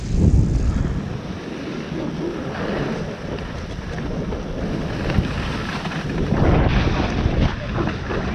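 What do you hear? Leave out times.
Wind buffeting a GoPro's microphone as a skier gathers speed downhill, with skis hissing and scraping over snow.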